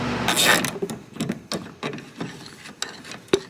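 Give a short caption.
Occasional sharp metallic clicks and clinks of a nut driver working the bolts of a car's hood safety latch, over a steady low hum.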